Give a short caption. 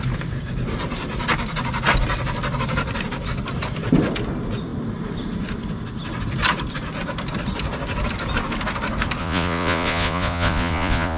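Aussiedoodle puppy panting steadily.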